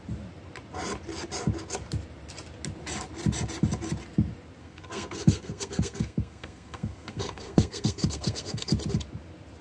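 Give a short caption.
Scratch-off lottery ticket being scratched, its coating rasped off in repeated back-and-forth strokes.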